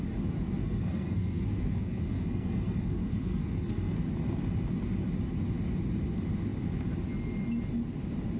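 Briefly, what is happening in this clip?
Steady low rumble of a jet airliner's engines and airflow heard from inside the passenger cabin on final approach.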